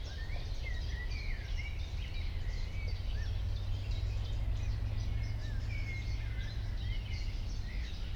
04:00 Berlin, Wuhletal - Wuhleteich, wetland
Deutschland, 17 June 2021, 04:00